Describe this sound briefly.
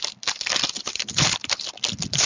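Trading cards and their packaging being handled: irregular crinkling, rustling and scraping.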